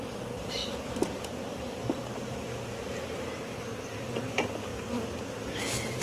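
Honey bees from an opened hive buzzing steadily as a swarm, with a few light clicks from the wooden frames and comb being handled.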